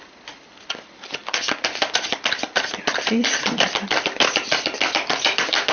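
A deck of tarot cards being shuffled by hand: a fast, dense run of soft card clicks and slaps that begins about one and a half seconds in and keeps going.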